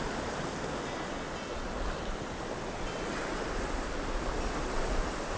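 Swollen, fast-flowing river rushing steadily over rapids.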